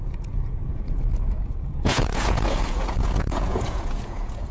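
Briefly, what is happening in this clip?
Low vehicle road rumble.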